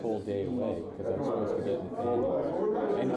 neoscenes: open-house at Jerrys